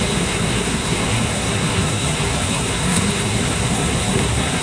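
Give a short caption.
Steady airliner cabin noise in flight, a constant rumble heaviest in the low end with a faint steady hum over it.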